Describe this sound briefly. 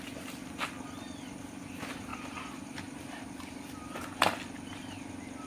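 Dog dragging and carrying a dry palm frond across bare dirt.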